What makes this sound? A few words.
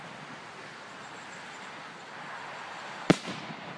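fireworks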